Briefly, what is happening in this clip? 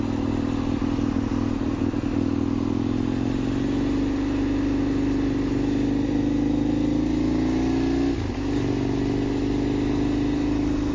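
Motorcycle engine under way, recorded loud and close on a helmet-mounted GoPro microphone.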